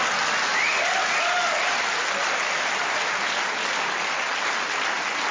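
Theatre audience applauding steadily, with a few cheers from the crowd about a second in.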